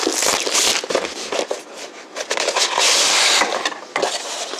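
Plastic shrink wrap being torn and crinkled off a cardboard box, in quick sharp crackles and rustles. About three seconds in comes a longer rustling swish of packaging being pulled and slid.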